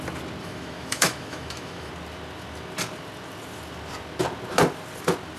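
Plastic laptop casing and display hinges knocking and clicking as the parts are handled: a handful of sharp clacks, the loudest three close together near the end, over a steady background hiss.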